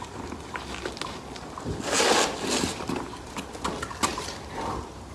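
Handling noise as travel boots are fitted to a horse's legs: rustling and scuffing with scattered light knocks, and one louder rasp about one and a half seconds in.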